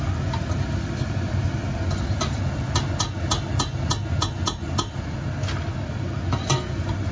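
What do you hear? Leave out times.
Cassava chips frying in hot oil, stirred with a metal ladle that clicks and scrapes against the pan again and again, over a steady low hum.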